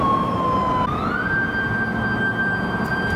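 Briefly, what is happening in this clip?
Japanese police motorcycle's siren wailing loudly, signalling the car ahead to pull over: a tone that rises quickly and slowly sinks.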